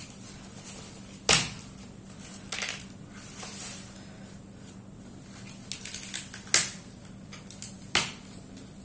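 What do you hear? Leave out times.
Dried, hardened cow dung being broken and picked apart by hand: a few sharp cracks among scattered crumbling clicks.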